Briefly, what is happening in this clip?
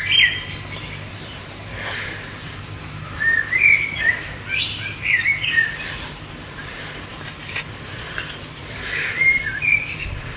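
Wild birds singing in short, repeated chirping phrases, with a faint steady low hum underneath.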